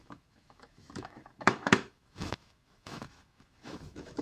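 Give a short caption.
Rummaging through a cluttered drawer of paper and plastic odds and ends: irregular rustling and crinkling with a few knocks.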